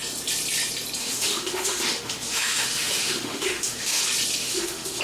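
Chicken stock pouring from a carton into a pressure cooker's stainless steel pot, a steady splashing stream that swells and eases.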